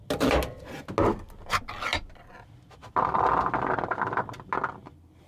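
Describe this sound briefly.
Items being handled and set down in a small camper kitchen: a run of clicks, knocks, clatters and scrapes.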